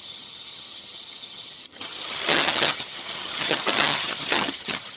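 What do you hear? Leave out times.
Insects keep up a steady high-pitched drone outdoors, with scattered sharp snaps.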